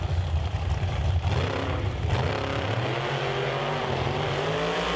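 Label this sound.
drag car engine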